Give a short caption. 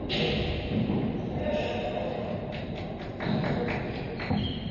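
Handball court sounds: faint knocks of the small rubber ball.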